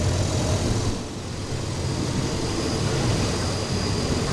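Diesel passenger train with a steady low rumble as it slows to stop at a station, heard from inside the carriage. A thin, high steady whine sets in about one and a half seconds in.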